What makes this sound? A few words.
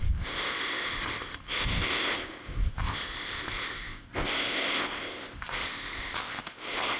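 breathing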